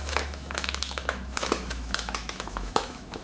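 Plastic packet of ground almonds crinkling and crackling as it is shaken and squeezed to pour the powder into a glass bowl, many quick crackles one after another. A low hum runs under it and stops about two and a half seconds in.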